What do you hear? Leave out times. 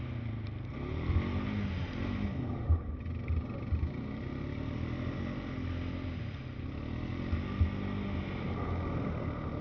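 Honda Rancher ATV engine running as it is ridden over snow, its note rising and falling back several times as the throttle is opened and eased, with occasional sharp knocks.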